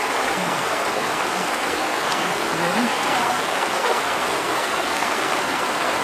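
Shallow, rocky river running over stones: a steady rush of flowing water.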